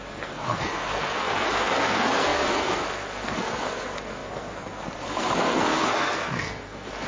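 Small waves washing in over a shallow rocky shore, two swells of surf that rise and fall about four seconds apart.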